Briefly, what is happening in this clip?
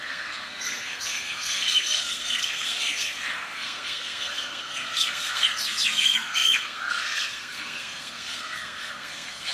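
A flock of rose-ringed parakeets calling: shrill squawks and chirps overlapping without pause.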